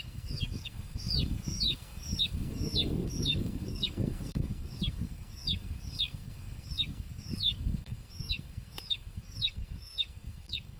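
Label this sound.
chick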